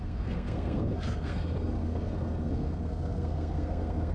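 Pontiac G8's LS V8 idling steadily, heard at the exhaust tip: a deep, even exhaust note from a stock exhaust with the muffler and resonator deleted.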